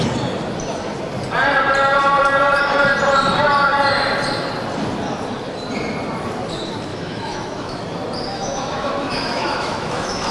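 Basketball game sounds in a reverberant sports hall: the ball bouncing and short high sneaker squeaks on the court. A single voice holds one long call for about three seconds, starting about one and a half seconds in.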